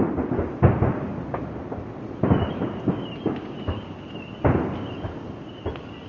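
Distant aerial firework shells bursting, about ten booms spaced roughly a second apart, each trailing off in a rumbling echo.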